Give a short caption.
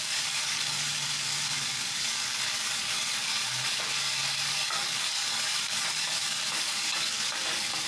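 Sliced red onions sizzling in hot coconut oil in a pan, stirred steadily with a wooden spatula that scrapes and turns them, with a steady frying hiss and scattered small clicks and scrapes.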